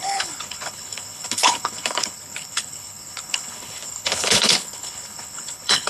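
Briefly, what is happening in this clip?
Steady high-pitched insect drone.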